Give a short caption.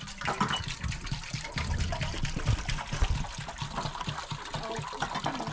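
Water splashing and trickling in irregular bursts, as if poured or handled by hand.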